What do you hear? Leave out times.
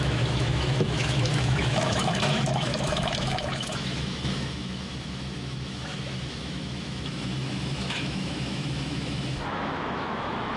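Water running from a curved metal tap spout into a large stainless-steel pot, a steady pour over a constant low kitchen hum.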